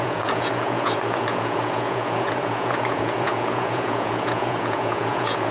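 Light, uneven clicks and ticks from a small plastic quartz alarm clock being handled, as its time-setting knob is turned to run the hands toward the alarm time.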